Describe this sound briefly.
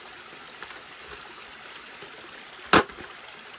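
Stream flowing steadily.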